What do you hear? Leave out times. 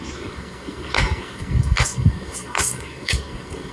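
Silicone pop-it fidget toy's bubbles being pressed by fingers: about a dozen short, irregular pops, some with a dull low thump underneath.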